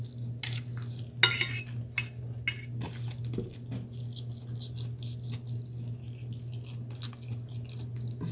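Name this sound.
cutlery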